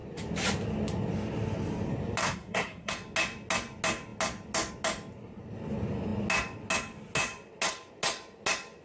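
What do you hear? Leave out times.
Hand hammer striking red-hot 80CrV2 steel on a cast steel anvil, drawing out the blade of a bowie knife.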